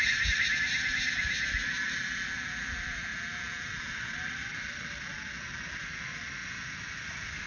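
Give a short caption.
A steady, high-pitched chorus of calling animals at dusk.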